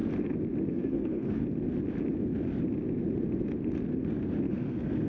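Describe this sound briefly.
Wind rushing over a bicycle-mounted camera's microphone with tyre and road rumble from a road bike riding at speed, steady throughout, with many faint scattered clicks and rattles.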